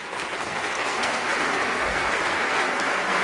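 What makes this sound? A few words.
applause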